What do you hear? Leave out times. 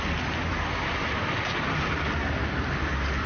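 Street ambience: a steady low rumble of traffic with wind on the microphone.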